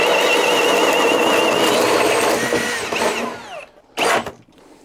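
Cordless Ridgid High Torque Hammer Drill, in drill mode in speed 1, boring a 2 9/16 in bit into pressure-treated lumber. The motor whines and wavers under heavy load, then slows and stops about three seconds in. A short burst of sound comes near the end.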